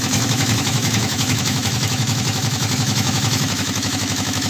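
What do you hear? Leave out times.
Engine of a hydraulic firewood-splitting machine running steadily as its wedge is forced into a gnarled root stump, the note shifting a few times under load.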